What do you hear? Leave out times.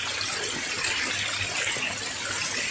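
A crowded mass of lele catfish (Clarias) churning at the water surface.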